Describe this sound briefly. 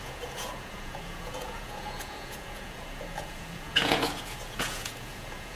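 A few sharp knocks.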